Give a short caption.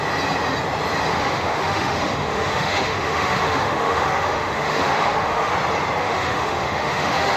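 Express passenger train hauled by a WAP7 electric locomotive passing at speed.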